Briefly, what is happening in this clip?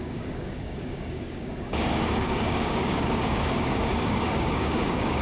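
WAP-7 electric locomotive standing at a platform, its machinery running as a steady hum.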